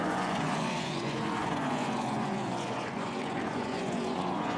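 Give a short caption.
A pack of pro stock race cars' V8 engines running at racing speed around an oval. Their notes keep sweeping up and down as car after car passes close by.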